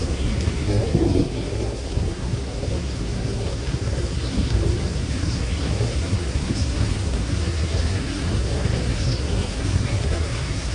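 Birds chirping outdoors, short high chirps about once a second, over a steady low rumble of outdoor noise.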